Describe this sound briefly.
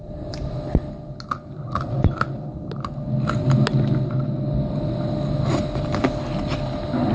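Rustling and rubbing handling noise from a handheld phone moving against fabric, with three loud sharp clicks and scattered small ticks.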